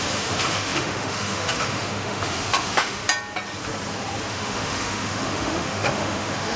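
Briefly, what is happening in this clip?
Food sizzling on a hot steel teppanyaki griddle, with metal spatula and knife clicking and scraping against the plate.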